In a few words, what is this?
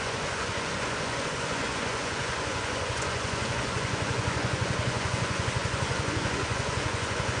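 background noise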